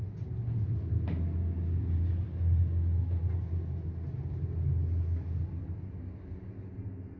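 A Schindler 3300 machine-room-less traction lift travelling, heard from inside the car: a steady low rumble that eases off over the last couple of seconds as the car slows to a stop. A single click comes about a second in.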